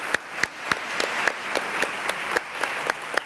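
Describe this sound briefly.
Audience applauding.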